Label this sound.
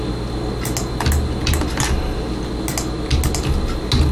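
computer keyboard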